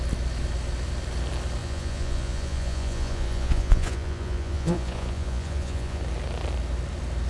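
Colony of German yellowjackets inside a nest hidden behind basement insulation, heard as a faint crackling and rustling over a low steady hum, with a couple of sharper clicks about halfway through.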